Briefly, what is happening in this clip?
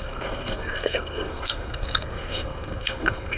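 Close-up chewing of a mouthful of fried mackerel and rice with sambal, with scattered soft clicks, smacks and crunches.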